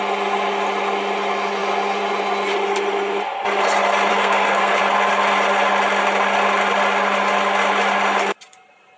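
Bench drilling machine running and cutting metal: a steady machine sound with a low hum, first as a 5 mm drill goes through the clamped block, then louder from about three seconds in as an end mill counterbores the hole. It stops abruptly about eight seconds in.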